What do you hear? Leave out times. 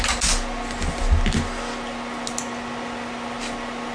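Typing on a computer keyboard.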